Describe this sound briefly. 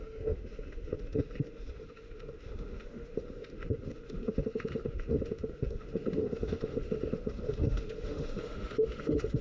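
Water sloshing and gurgling around the camera.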